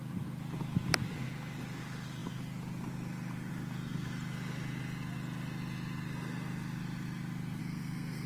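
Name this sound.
horse hooves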